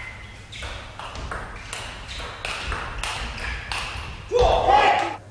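Table tennis rally: the ball clicks back and forth in quick alternation off the paddles and the table. The rally ends about four and a half seconds in with a short, loud shout as the point is won.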